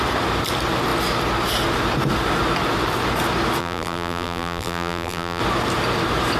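Someone eating rice from a bowl with chopsticks: chewing and a few light clicks of the chopsticks against the bowl, over steady room noise, with one short low murmur about two seconds in.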